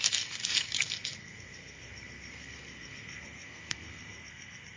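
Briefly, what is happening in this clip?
Night insects chirring: one steady high trill and a faster pulsing one above it, with scattered clicks and rustles of dry leaf litter.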